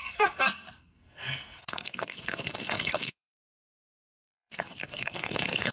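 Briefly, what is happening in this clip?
A cat yowling.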